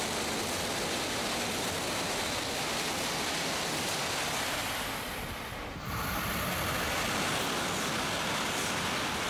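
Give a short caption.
E5- and H5-series Shinkansen bullet trains passing through a station at high speed at close range. A continuous loud rush of air and wheels on rail is broken only by a few brief dips as one pass gives way to the next.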